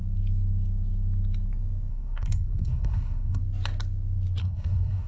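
Small clicks and taps of a metal fitting being handled with needle-nose pliers, over a steady low hum.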